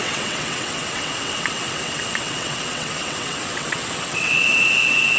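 Evening insect chorus: a steady high trilling, with one insect trilling much louder at the same pitch for about a second and a half just past the middle, and a few faint ticks.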